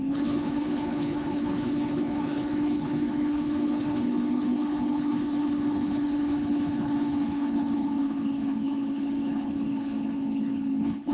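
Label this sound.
steam whistle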